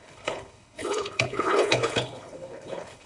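Sanitizing solution gurgling and splashing as it runs through plastic siphon tubing and a bottling wand into a plastic graduated cylinder, for about a second and a half from a second in. A short click comes just before.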